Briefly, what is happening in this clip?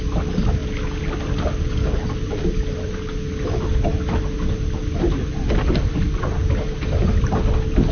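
Small waves lapping and slapping against the bass boat's hull in short, irregular splashes, with wind rumbling on the microphone.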